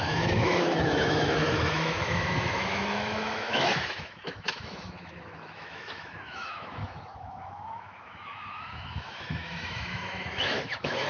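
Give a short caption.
Traxxas Sledge radio-controlled monster truck driving on concrete: its brushless electric motor whines, rising and falling in pitch as it speeds up and slows, over the rush of its tyres.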